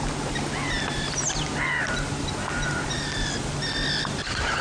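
Birds calling in many short, high chirps and whistles over a faint steady hum. About three-quarters of the way through, a louder rushing noise comes in.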